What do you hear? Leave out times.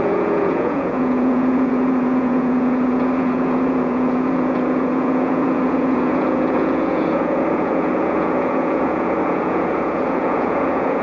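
City bus's diesel engine and drivetrain, heard from the driver's cab as the bus pulls away and accelerates.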